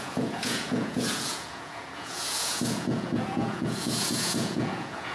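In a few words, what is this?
tile tapping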